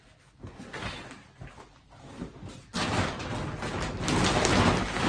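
Packaging of a quilt being handled: faint rustling at first, then from about three seconds in a louder, crackly rustle.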